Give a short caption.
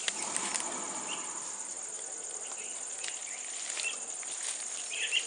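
Steady high-pitched drone of insects in the forest, unbroken throughout.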